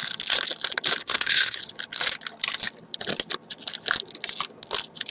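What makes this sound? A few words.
foil wrapper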